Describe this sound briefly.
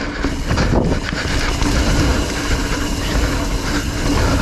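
Mountain bike being ridden along a dirt singletrack, heard from a camera on the bike or rider: tyres rolling over the trail with constant rattles and knocks from the bike over bumps and roots.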